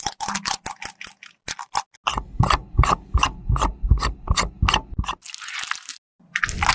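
Small plastic bottle handled close to the microphone: a run of sharp plastic clicks, about four a second, as its cap is twisted off. From about five seconds in there is a scratchy rustling rub as a thin stick is pushed into the bottle's neck.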